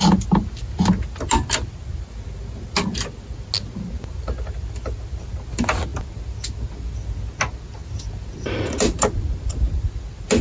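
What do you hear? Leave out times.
Scattered clicks and light knocks of hands working a capsule room's fixtures, pressing the switches on a wall panel and handling a small wooden cabinet door, over a low steady hum.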